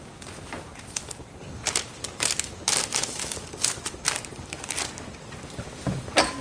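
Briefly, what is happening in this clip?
Utensils clicking and scraping while dalgona sugar candy is made.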